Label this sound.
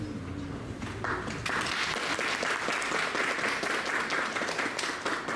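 applause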